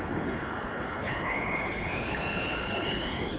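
Electric motor and propeller of a Dynam F4U Corsair RC warbird on its takeoff run and lift-off. The whine climbs steadily in pitch as the throttle comes up and the plane accelerates away, with a second rise partway through.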